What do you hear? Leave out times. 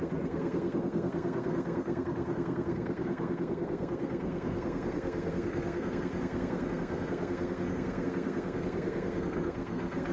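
Honda CBR1000F's four-cylinder engine running steadily at idle on choke, first run after a carburettor rebuild.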